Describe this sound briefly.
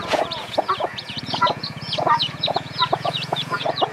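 Leghorn hen and her chicks calling.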